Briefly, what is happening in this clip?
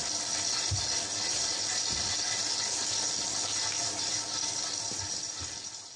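Clicks as the programme dial and buttons of an Electra 17054E (re-branded Hotpoint) washing machine are set.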